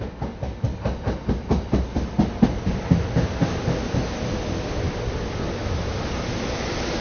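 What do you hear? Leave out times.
SEPTA electric commuter train pulling into the platform.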